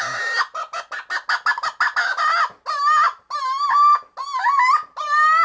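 Domestic fowl calling: a quick run of short clucking notes, then from about halfway on longer wavering calls at roughly two a second.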